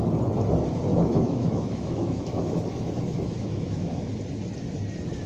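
Rolling thunder from a thunderstorm several kilometres away, a low rumble that slowly dies away.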